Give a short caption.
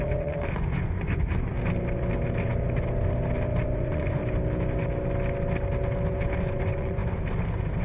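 Steady wind rumble and road noise on a camera mounted on a vehicle moving at highway speed, with an engine drone whose pitch drifts slowly up and down.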